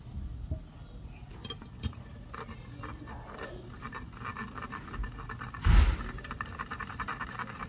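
Wire whisk scraping against a stainless steel mesh strainer as it pushes banana pancake batter through: quiet, rapid scratching that becomes faster and denser about halfway through, with one dull knock about six seconds in.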